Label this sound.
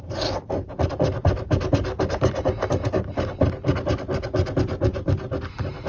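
scratchcard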